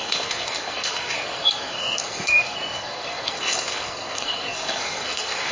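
Scattered sharp snaps and crunches of a mountain gorilla breaking and chewing green plant stems, with short high bird chirps in the forest behind.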